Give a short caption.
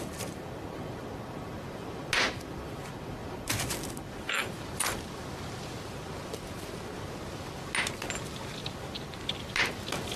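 Stone knapping: a hammerstone striking a stone core, making about twenty sharp clicking chinks with a brief ring. They come at irregular intervals, some in quick pairs.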